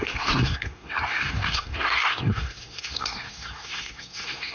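Water splashing and sloshing in a shallow muddy pond as it is bailed out with a metal bucket and scooped by hand, in a run of irregular splashes.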